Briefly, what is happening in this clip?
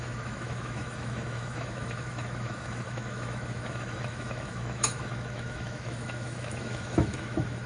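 Pot of chhena balls boiling in sugar syrup, a steady bubbling over a low steady hum.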